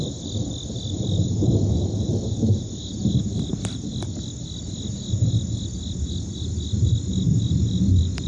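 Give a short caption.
Insects chirping steadily in a fast, even pulse.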